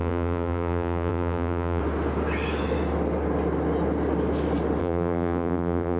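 Steady cabin drone of an Airbus airliner in flight, the engines and rushing air heard inside the passenger cabin at a window seat. A brief faint higher sound comes about two and a half seconds in.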